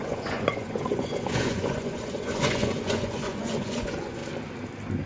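Spiced meat broth simmering in a pressure cooker as dry long-grain rice is poured into it, with a few small clicks.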